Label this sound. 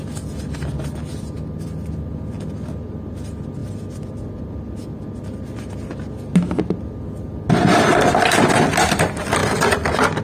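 plastic packaging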